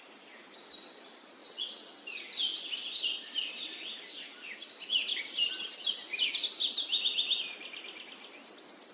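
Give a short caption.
Songbirds singing.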